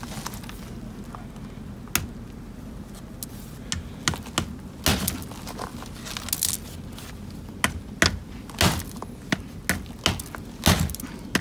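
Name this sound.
hammer on rock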